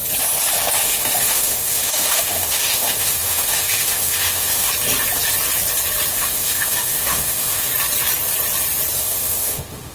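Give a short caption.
A kitchen tap runs into a stainless steel bowl as dried red fruit is rinsed.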